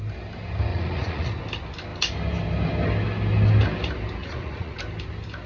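Electric guitar strings picked without amplification: quiet low notes ringing and stopping, with sharp clicks of pick and fretted strings, loudest about three and a half seconds in.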